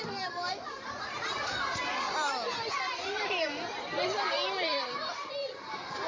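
Loud chatter of many children talking and calling out over one another in a school cafeteria.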